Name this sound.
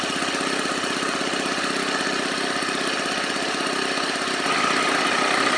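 model engine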